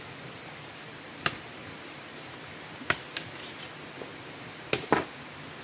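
Machete blade striking a wooden pole: one sharp knock, then two quick pairs of knocks, over a steady hiss.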